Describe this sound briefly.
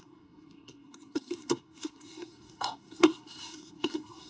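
Packaging being torn open and handled: tearing, scraping and rustling, broken by irregular sharp clicks and knocks, over a steady low hum.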